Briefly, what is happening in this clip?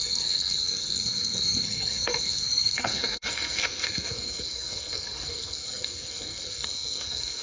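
Crickets and other insects trilling steadily at a high pitch over a low, even rushing background.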